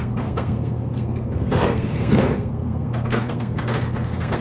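Light scrapes and clicks of a plastic measuring scoop against a canister of gelatin powder as the powder is scooped and levelled off by hand, with a sharper click near the end, over a faint steady hum.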